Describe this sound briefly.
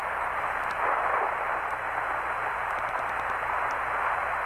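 Steady hiss over the Apollo 16 air-to-ground radio link, picked up through an astronaut's open microphone in the lunar module ascent stage as it lifts off; the narrator takes it, at 99% certainty, for the noise of the ascent engine.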